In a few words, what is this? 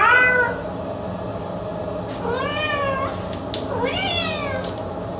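cat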